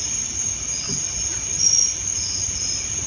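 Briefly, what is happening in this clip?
A few soft taps and knocks as balsa tail parts are handled and pressed down on a workbench, over a steady high-pitched chirring background with short repeating pulses.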